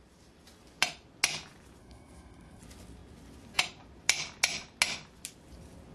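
Sharp metallic clicks and clinks, irregular, about seven in all, as small RC engine parts (a ceramic ball bearing and the crankshaft) are handled and knocked together by gloved hands.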